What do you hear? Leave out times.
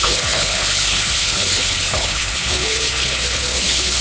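Onions, garlic and meat sizzling as they fry in grease in a stainless steel pot, stirred and scraped across the bottom with a wooden spoon to lift the browned bits. The spoon knocks on the pot a couple of times.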